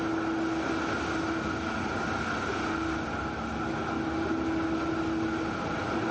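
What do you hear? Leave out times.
Fishing longliner's engine and deck machinery running with a steady, loud drone and a constant hum while the longline is being shot.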